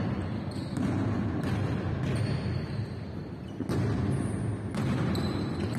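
Basketball bouncing on a hardwood gym floor during play. Each thud rings briefly in the hall, roughly once a second at an uneven pace. Short high squeaks of sneakers on the wooden floor come in between.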